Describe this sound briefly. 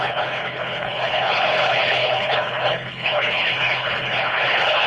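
Weather radio receivers hissing with static over a steady low hum, with faint broadcast audio buried in the noise.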